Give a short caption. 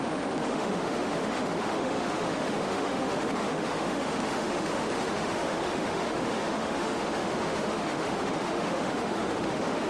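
1952 Jaguar XK120's 3.4-litre straight-six running hard at racing speed, mixed with heavy wind rush on the microphone.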